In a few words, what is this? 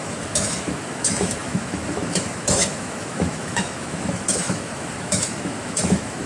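spatula in wok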